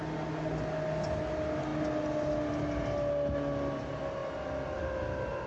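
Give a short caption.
Running sound heard aboard a Seibu 2000 series electric train (set 2085F): the traction motors and gears whine over the wheel rumble, with a few sharp knocks. For the first part the whine holds its pitch at speed.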